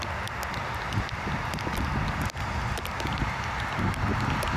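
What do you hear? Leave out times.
Boeing 747's four jet engines running as the airliner lands and rolls out on a wet runway, with heavy wind buffeting on the microphone.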